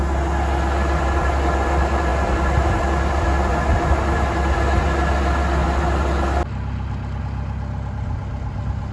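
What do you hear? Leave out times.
An engine running steadily.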